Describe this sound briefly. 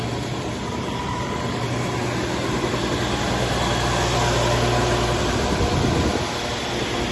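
Terex Pegson Metrotrak mobile jaw crusher's diesel engine and machinery running steadily.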